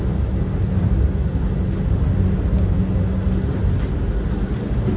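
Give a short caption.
In-car ride noise of a high-speed traction elevator climbing at about 700 feet per minute: a steady low rumble with a faint hum.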